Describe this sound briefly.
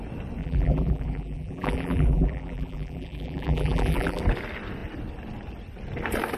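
Mountain bike riding down a rocky dirt trail: wind buffeting the microphone and tyres rolling over dirt and leaves, with sharp knocks and clatter as the bike hits bumps and rocks.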